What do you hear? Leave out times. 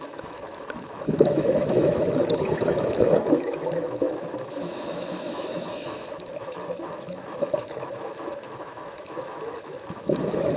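Scuba diver breathing through a regulator, heard underwater.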